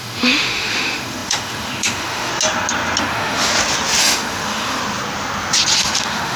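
A come-along winch and its chain being worked by hand: a handful of sharp metal clicks about half a second apart, then scuffs and rustles.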